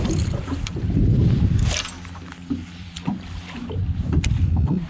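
Small fishing boat on a lake: a low rumble of water and wind around the hull that swells twice, over a steady low hum, with a few light knocks.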